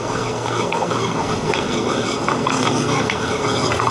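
A metal spoon stirring a cornflour-and-water slurry in a bowl, scraping round the sides with a few sharp clinks, to mix it smooth before it goes into milk as a thickener.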